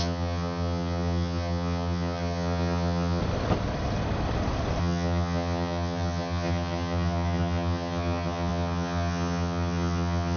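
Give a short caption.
Low, steady hum of a fire engine's diesel idling with road traffic behind it.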